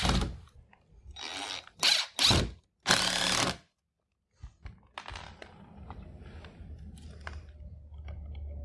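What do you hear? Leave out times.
Cordless drill/driver driving screws through a plastic electrical box into a wooden stud: several short bursts.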